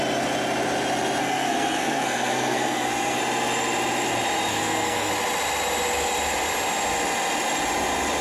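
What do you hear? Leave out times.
Chevrolet Camaro SS V8 running at high revs on a chassis dynamometer.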